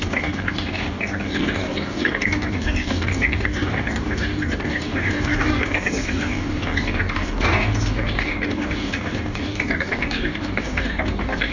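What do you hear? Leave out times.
Water trickling and dripping steadily over a low hum.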